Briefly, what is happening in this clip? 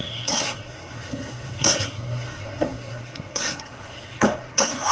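A flat metal spatula stirring boiled banana blossom through a frying mixture in a metal wok: irregular scrapes and clicks of the spatula against the pan over a soft sizzle.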